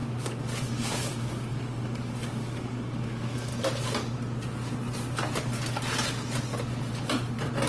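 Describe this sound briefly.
Hands rummaging through a cardboard box of 3D-printer accessories: hard plastic parts and packaging clattering and rustling, with scattered sharp knocks and clicks over a steady low hum.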